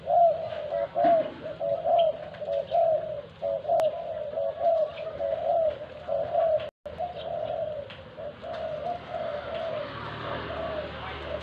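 Spotted dove cooing, a continuous run of repeated low coos, with the sound cutting out for a split second about six and a half seconds in.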